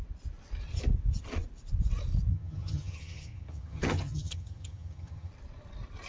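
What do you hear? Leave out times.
Absima Sherpa 1:10 scale RC crawler climbing over tree roots: irregular low thumps and sharp clicks as its tyres and body knock over the roots.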